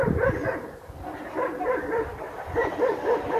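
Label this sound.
dog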